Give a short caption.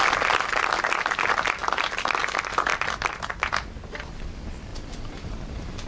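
Audience applauding.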